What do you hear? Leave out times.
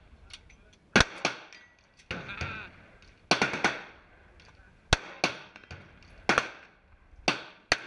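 Handgun gunfire at an outdoor range.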